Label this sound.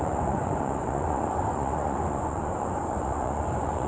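insects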